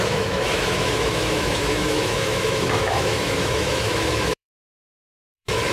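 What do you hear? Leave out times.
Tomato-based vegetable curry sizzling steadily in a steel pot on a wood-burning stove.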